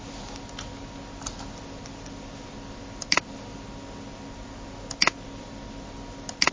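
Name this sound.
computer mouse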